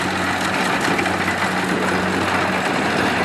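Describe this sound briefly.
Kubota DC70 rice combine harvester running steadily as it cuts and threshes, its diesel engine a constant drone under the noise of the working machinery.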